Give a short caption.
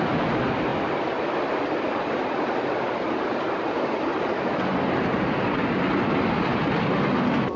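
Ride-on miniature railway train rolling along its track: a loud, steady noise of wheels running on the rails.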